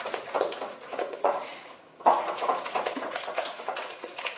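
Silicone spatula beating eggs and sugar by hand in a glass mixing bowl: quick repeated stirring strokes against the bowl, with a brief pause about two seconds in.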